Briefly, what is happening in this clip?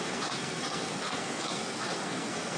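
Construction site din.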